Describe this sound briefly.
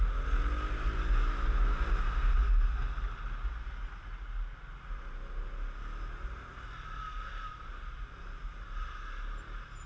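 Piaggio X9 scooter's engine under way in stop-and-go riding, revving up and easing off several times over a steady low rumble.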